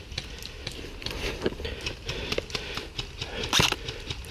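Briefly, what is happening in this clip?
Airsoft electric rifle, an H&K 416 CQB, firing single shots as sharp snaps.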